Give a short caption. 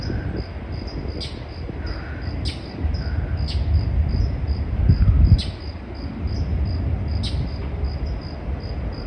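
Crickets chirping.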